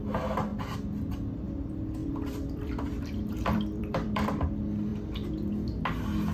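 Wet whetstones being handled over a stainless-steel tray: several clacks of stone against the tray and bamboo stone holder, and water dripping from a lifted stone into the tray. The last knock, about five and a half seconds in, is a stone being set down on the holder.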